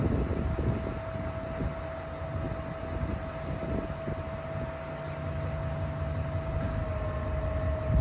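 The 2009 GMC C5500's Duramax V8 diesel idling, with a steady high whine over it. Wind buffets the microphone.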